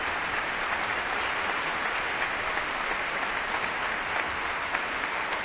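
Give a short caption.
Concert-hall audience applauding.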